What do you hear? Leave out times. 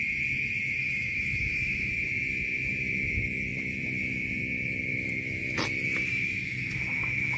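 Steady, shrill night chorus of insects and frogs, holding one unbroken pitch throughout.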